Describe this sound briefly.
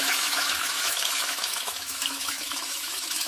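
A stream of water pouring and splashing onto a concrete floor.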